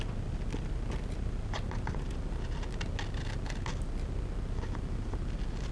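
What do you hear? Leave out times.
Scissors snipping through tissue paper backed with copy paper: faint, scattered short snips.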